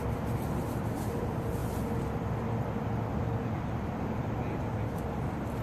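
Steady, low outdoor background noise with no distinct event; a faint steady hum comes in about a second in.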